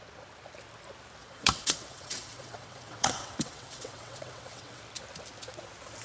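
Wood knocks: a dead stick struck against a standing tree trunk, two sharp knocks in quick succession about one and a half seconds in, a lighter one after, then another pair about a second and a half later. The knocks are a call tap, the tree knocking that Bigfoot hunters use as a signal, with a faint stream running underneath.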